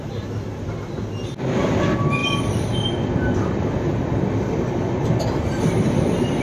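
Passenger train coach running on the rails, heard at the open coach door: a steady rumble and hiss of wheels and track, with faint high wheel squeals. It gets louder about one and a half seconds in.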